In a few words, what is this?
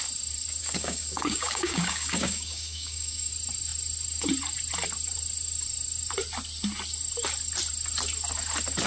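insects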